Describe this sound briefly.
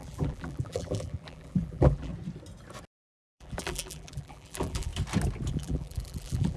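Water sloshing and splashing with irregular knocks.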